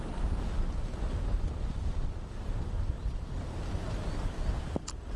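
Strong wind buffeting the camera microphone: a loud, steady low rumble, with a brief click near the end.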